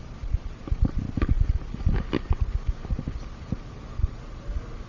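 Irregular low thumps and rumbling from wind buffeting and handling on the microphone, with a faint steady hum appearing about halfway through.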